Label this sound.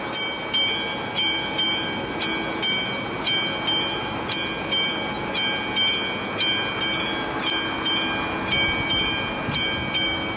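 crossing bell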